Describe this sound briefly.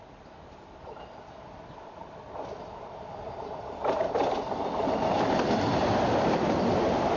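Two coupled Siemens Desiro diesel multiple units passing close by.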